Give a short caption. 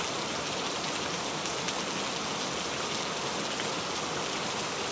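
Heavy rain falling steadily: a dense, even hiss of rain with a fine patter of individual drops.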